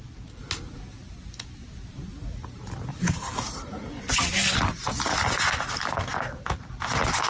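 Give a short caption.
Planner stickers being peeled off their backing sheet and pressed onto paper pages: faint papery rustling and crinkling in several short bouts, with small ticks in between.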